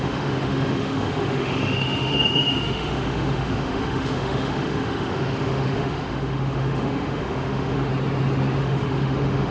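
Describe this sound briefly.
LA Metro light rail train at an underground station: a steady low hum over constant rumbling noise.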